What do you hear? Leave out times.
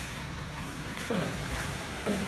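Water splashing and sloshing in an indoor pool as a swimmer kicks and strokes on their back, over a steady low hum.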